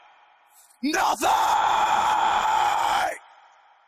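Isolated heavy-metal lead vocal with no band behind it: a male singer's screamed yell starts suddenly about a second in, is held for about two seconds, and cuts off, leaving a studio reverb tail fading away.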